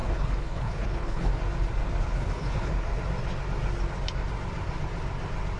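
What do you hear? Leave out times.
Mitsubishi Fuso truck's diesel engine running at low speed, heard from inside the cab as a steady low drone while the truck rolls along.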